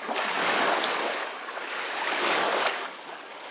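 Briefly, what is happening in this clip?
Ocean surf.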